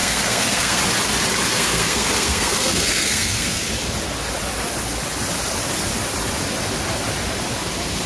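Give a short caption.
Small waterfall splashing down a mossy rock face.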